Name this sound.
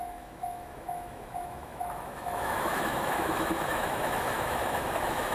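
train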